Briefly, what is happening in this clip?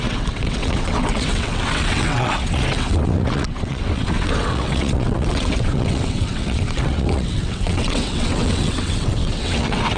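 Mountain bike descending fast on a dirt singletrack: heavy wind noise on the camera microphone over the rumble of the tyres on the trail.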